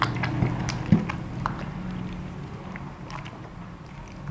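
Hand squeezing and kneading wet rice-flour dough in a glass bowl: soft, irregular squelching and clicking, with one louder knock about a second in.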